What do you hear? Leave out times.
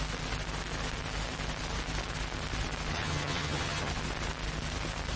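Steady hiss with fine crackle and a faint low hum: the background noise of an old film soundtrack.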